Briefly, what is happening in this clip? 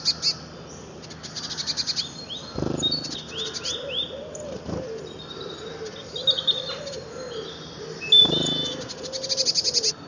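Several wild songbirds singing and calling at once.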